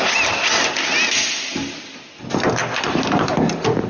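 Wire and a fish tape scraping and rustling as they are fed through a hole in a trailer's front bulkhead, with a few short squeaks in the first second. About halfway through comes a quick run of clicks and rattles.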